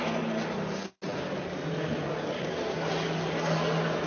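A steady low machine-like hum fills the hall; the sound cuts out completely for a split second about a second in.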